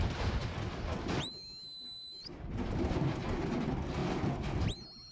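Two shepherd's whistle commands to a working sheepdog: a long, steady, high whistle that rises into its note about a second in, and a shorter one near the end. Wind noise on the microphone runs underneath.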